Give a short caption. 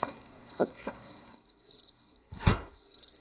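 A cricket chirring steadily in a high, pulsing trill.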